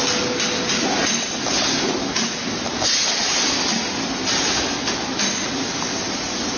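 Steady mechanical running noise with short clicks and knocks scattered through it.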